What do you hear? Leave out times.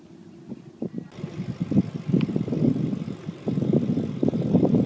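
Bicycle being ridden over rough ground, heard through its handlebars.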